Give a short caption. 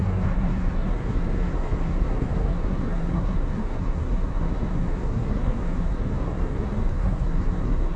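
Semi truck cruising on the highway, heard from inside the cab.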